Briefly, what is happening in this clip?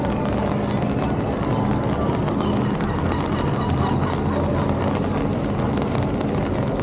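Busy city street ambience: passing traffic with a steady engine hum and a murmur of voices.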